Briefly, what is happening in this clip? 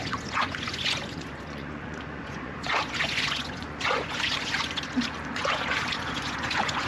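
Water sloshing and splashing.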